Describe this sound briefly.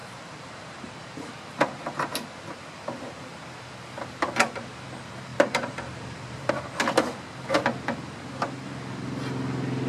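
Scattered sharp clicks and knocks.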